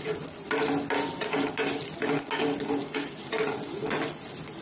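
Tempering of garlic, curry leaves, green chillies, mustard seeds and cumin sizzling in hot oil in a non-stick pan, with a steel spoon stirring and scraping the pan in repeated strokes about every half second.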